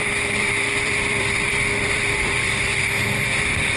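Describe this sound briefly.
Motorboat under way at speed: a steady engine drone under wind and water rushing past the hull.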